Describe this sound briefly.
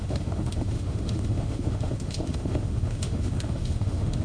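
Wood fire crackling in a fireplace: scattered sharp pops and snaps over a low steady rumble.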